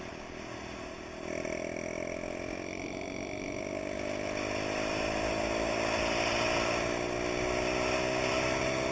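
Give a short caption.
Dax minibike's small four-stroke single-cylinder engine running under way, heard close up from the bike itself.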